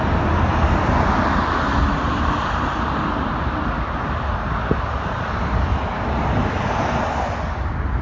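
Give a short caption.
Delta Boeing 737-800 jet airliner on short final approach passing close by.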